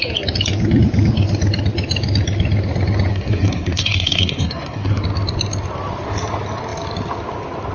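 Ride noise on a 2018 RadMini electric bike at about 10 mph: a steady low wind rumble on the microphone, with rattling and clinking from the bike and its mounts. The rattling is busiest in the first half and eases off near the end.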